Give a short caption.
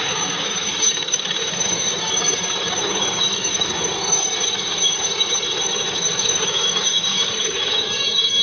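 Indian Army light helicopter hovering low and descending over a grass field: a loud, steady turbine whine over dense rotor noise, with no letup.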